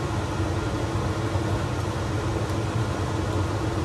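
Steady hum and hiss of a running fan.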